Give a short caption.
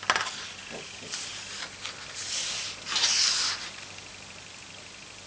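Photobook pages being handled.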